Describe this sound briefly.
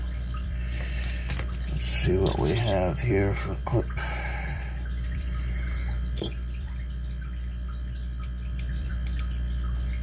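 Small metallic clicks and rattles of a lock cylinder's parts being handled and taken apart.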